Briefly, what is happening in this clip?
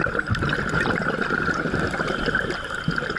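Scuba regulator breathing heard underwater.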